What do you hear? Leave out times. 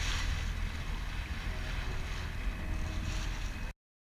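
Wind buffeting the microphone on the bow of a moving boat, a steady low rumble over the rush of the sea.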